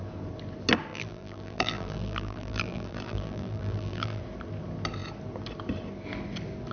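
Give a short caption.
Metal spoons and forks clinking and scraping on ceramic plates of fried pempek, with several sharp clinks among quieter scraping.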